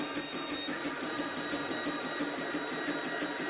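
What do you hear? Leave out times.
High-speed 3D printer printing PETG: the stepper motors buzz and whine in a fast, even rhythm as the toolhead shuttles at very high speed and acceleration, over a steady high-pitched whine.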